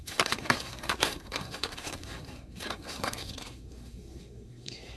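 Plastic packaging of disposable razor packs crinkling and crackling as the packs are handled on the hooks. The crackles are busiest in the first three seconds or so, then thin out and go quieter.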